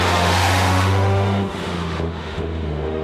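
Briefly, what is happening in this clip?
Heavy trucks pulling away one after another, their diesel engines revving up and dropping back through a string of gear changes. The later truck is a classic Scania 111 with its 11-litre straight-six.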